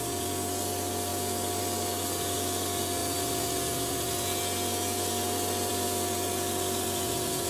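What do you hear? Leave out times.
1987 Wood-Mizer LT40 band sawmill finishing a cut through a maple log: the blade and engine run under load with a steady whine.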